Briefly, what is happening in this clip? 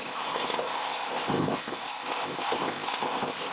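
BURT wood lathe running with a gouge cutting a spinning blank of wood and resin: a steady machine hum under continuous scraping, with frequent short clicks as the tool meets the uneven surface.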